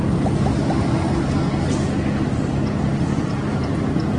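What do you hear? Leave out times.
An engine running steadily, a low even drone over a noisy background.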